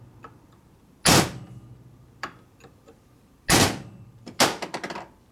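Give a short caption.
Hammer blows on metal, bending a tab down on a Harley-Davidson 4-speed transmission's gear shaft: about eight sharp strikes at uneven intervals, with lighter taps between them.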